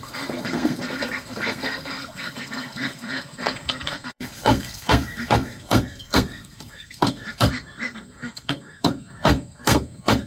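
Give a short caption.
Machete blade chopping into a green bamboo pole laid on a wooden block.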